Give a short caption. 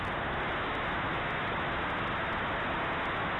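An OS 49-PI single-rotor Wankel glow engine in a radio-controlled P-51 model runs continuously in flight, heard from an onboard camera together with rushing air. The sound is a loud, dense noise, near full level throughout, with a faint engine pitch that shifts a little as the plane manoeuvres.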